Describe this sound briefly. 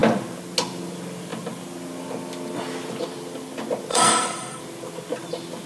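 Scattered light clicks and taps of an Allen key working the lugs of a breaker in a metal electrical panel.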